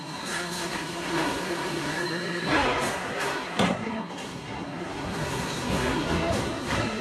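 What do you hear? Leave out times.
Anyang C92K-31.5KJ CNC hydraulic die forging hammer striking hot steel automobile forgings.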